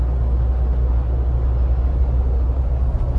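Jeep Wrangler driving, heard from inside the cabin: a steady low rumble of engine and road noise.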